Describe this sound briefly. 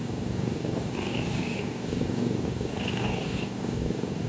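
Bengal cat purring softly and steadily while being petted, close to the microphone.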